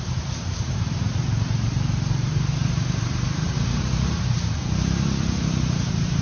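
Outdoor ambience: a steady low rumble, with faint high insect chirps now and then.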